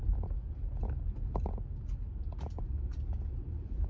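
Steady low rumble of a vehicle heard from inside its cab, with a few faint clicks and light rattles.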